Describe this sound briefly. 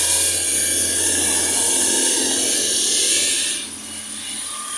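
Steady high-pitched whine and hiss of a marble-cutting machine running.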